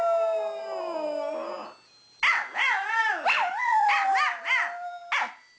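Shih Tzu howling ('singing'): a long howl sliding slowly down in pitch that stops about one and a half seconds in, then after a short pause a second, wavering howl of about three seconds.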